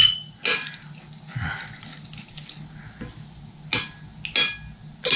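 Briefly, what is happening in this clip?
A metal spoon clinking against a ceramic bowl while raw eggs are beaten.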